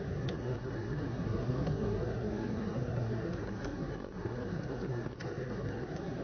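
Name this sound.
car interior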